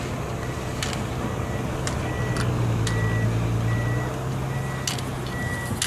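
Slalom gate poles knocked aside by a skier, sharp clicks roughly once a second that grow louder as the skier comes nearer. Under them a steady low hum runs, with a faint evenly pulsing high beep.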